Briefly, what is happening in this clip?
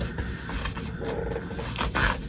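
Stiff tearaway embroidery stabilizer being torn and pulled off a small fabric zipper bag by hand: a few short, scattered crinkles and rips over quiet handling.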